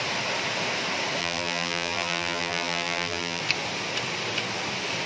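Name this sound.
stream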